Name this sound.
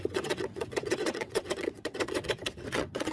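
clicking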